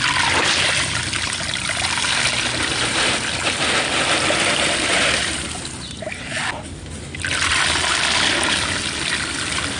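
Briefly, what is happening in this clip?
Dry, grainy red dirt poured from a bowl into a tub of water, a steady rush of grains splashing into the water. It comes in about four pours with short breaks between them.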